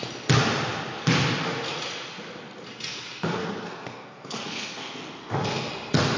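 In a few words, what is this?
basketball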